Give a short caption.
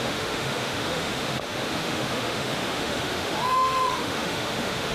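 Waterfall's falling water rushing in a steady, even roar.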